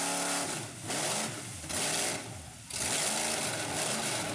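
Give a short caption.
Lifted Dodge Ram pickup's engine held at high, steady revs as it churns through deep mud, dipping briefly a few times.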